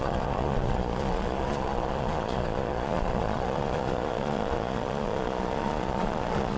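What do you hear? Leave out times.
Steady road and engine noise inside a vehicle's cab at highway speed, about 60 mph.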